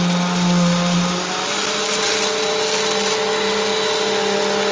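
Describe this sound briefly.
A few faint clicks.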